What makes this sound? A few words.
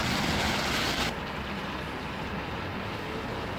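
bus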